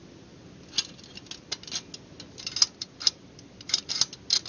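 Metal spike of a metal maze puzzle cube clicking and tapping against the maze's metal plates as it is slid and turned through the slots. A scatter of sharp ticks starts about half a second in and comes more and more often.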